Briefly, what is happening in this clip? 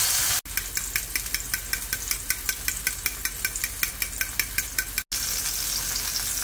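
Oil sizzling steadily as sliced sweet potato and tomato fry in two pans.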